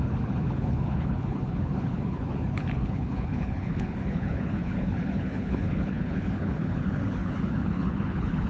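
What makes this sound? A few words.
room tone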